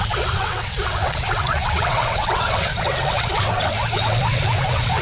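Guinea pig chewing fresh green leaves and stems: a fast, continuous run of small crunching bites, over a steady low hum.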